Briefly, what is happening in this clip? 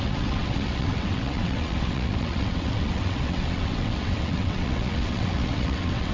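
Steady low rumble of a ship's engine heard on deck, under an even rushing of wind on the microphone, with no breaks or distinct events.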